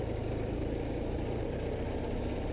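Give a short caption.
Ural Tourist sidecar motorcycle's flat-twin engine running under way.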